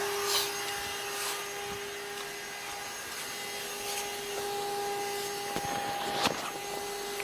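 Rechargeable electric air pump of a Naturehike air mattress running with a steady hum as it inflates the mattress. A couple of sharp knocks come near the end as the half-inflated mattress is handled.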